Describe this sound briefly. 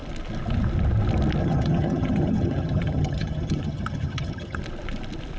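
Muffled underwater water noise heard through a GoPro's waterproof housing.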